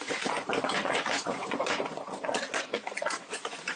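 Paper rustling and crinkling, dense and irregular, as a hand rummages through folded slips of paper inside a paper gift bag.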